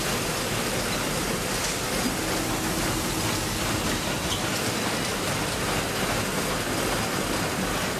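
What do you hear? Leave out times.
Automatic stator coil winding machine running steadily, winding copper wire onto a spinning multi-coil former: an even mechanical whirr and rattle with scattered light ticks.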